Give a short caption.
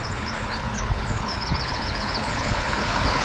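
Road traffic.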